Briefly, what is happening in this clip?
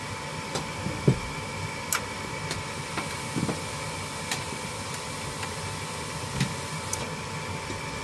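Gas furnace draft inducer fan motor running with a steady whine, while irregular clicks and knocks come and go from handling at the open cabinet.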